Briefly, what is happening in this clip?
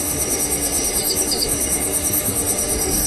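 Night insect chorus: crickets trilling steadily at a high pitch.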